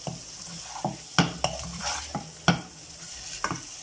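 A spatula scrapes through thick semolina halwa and knocks against the sides of a dark wok-shaped pan, with about eight sharp knocks at uneven intervals. The halwa is stirred continuously as it browns, its milk and oil already cooked dry.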